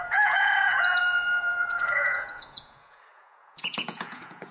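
Birds chirping in two bursts, each a quick run of falling chirps over held tones, then a short pause. Near the end a quick, regular clicking percussion beat starts.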